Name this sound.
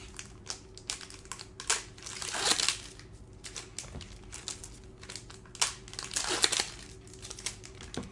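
foil wrapper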